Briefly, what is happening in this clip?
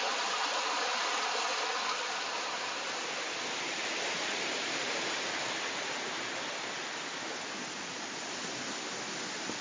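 Mountain stream running over rocks, a steady rush of water.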